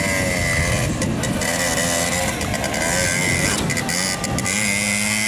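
Small two-stroke motorcycle engine running at low speed as the bike is ridden slowly, its revs rising and falling. It settles to a steady low note near the end.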